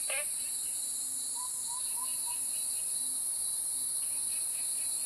青蛙ㄚ 婆的家, Taomi Ln., Puli Township - In the morning
Insects sounds, Frogs chirping, Bird calls, Chicken sounds, Cicadas called
Zoom H2n MS + XY
Puli Township, 桃米巷11-3號